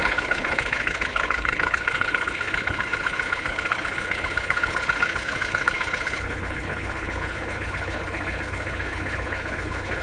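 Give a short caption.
Multi-cylinder sawmill engine running steadily, driving the mill through V-belts, pulleys and a drive shaft.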